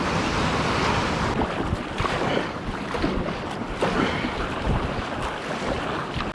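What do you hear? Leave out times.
Wind buffeting the microphone over the wash of sea water as a kayak is paddled across calm water.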